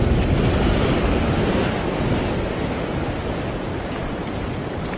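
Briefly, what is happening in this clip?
Ocean surf breaking and washing over and around shoreline rocks in a continuous rushing wash.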